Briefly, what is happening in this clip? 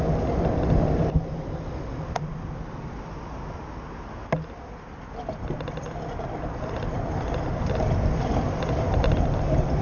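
Wind and road noise on the microphone of a camera riding on a moving bicycle.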